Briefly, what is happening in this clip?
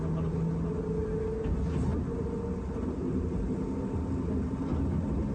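Enoden electric train running along the line, heard from inside the front car: a steady rumble of wheels and motors with a low hum that shifts in pitch.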